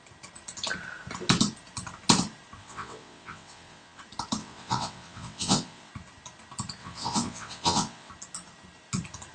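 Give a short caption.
Typing on a computer keyboard: a stream of irregular key clicks.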